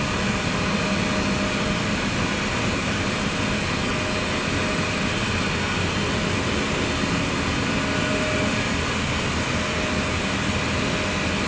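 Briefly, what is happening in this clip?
Service lift in a Vestas V80 wind turbine tower running steadily downward: its electric hoist gives a steady whirring hiss as it travels on its wire rope.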